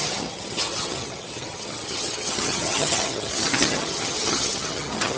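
Plastic bags and cloth rustling and crinkling in irregular bursts as clothes are handled and packed into a cardboard box.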